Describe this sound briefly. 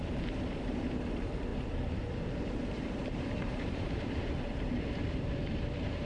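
Wind rushing over the microphone of a handlebar-mounted camera, together with the bike's tyres rolling on a gravel road, as a loaded bikepacking bike rides fast downhill.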